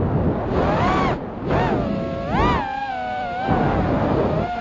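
FPV quadcopter's brushless motors whining, the pitch rising and falling again and again as the throttle changes, over rushing wind noise that surges louder a few times.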